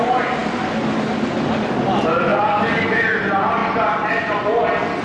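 A pack of hobby stock race cars' V8 engines running hard together on a dirt oval, many engine notes overlapping, their pitch rising and falling as the cars accelerate and lift.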